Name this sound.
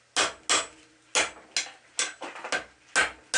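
hammer on anvil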